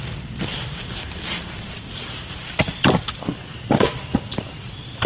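Split firewood logs knocking as they are set down on a woodpile: a few sharp wooden knocks in the second half. A steady high-pitched insect chorus runs underneath.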